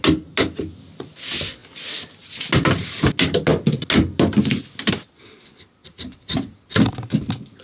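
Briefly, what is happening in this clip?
Hammer blows on wooden boards, many separate strikes, with several stretches of rasping, scraping wood noise in between as boards are worked and fitted.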